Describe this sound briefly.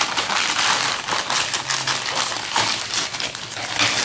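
Plastic poly mailer bag crinkling as it is cut open with scissors and pulled apart, with a few sharper crackles.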